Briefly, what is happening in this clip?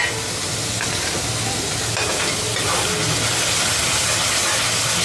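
Spiced onion masala paste sizzling as it fries in a pan, stirred with a spatula.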